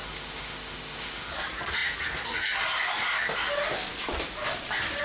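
English bulldog puppies whimpering and yipping in play, busiest from about one and a half seconds in.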